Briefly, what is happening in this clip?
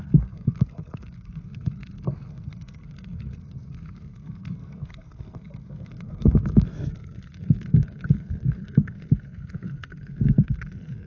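Muffled underwater water noise heard through a submerged microphone: low, irregular thumping and gurgling of water moving against the mic.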